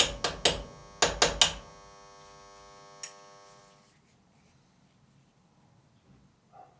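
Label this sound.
hammer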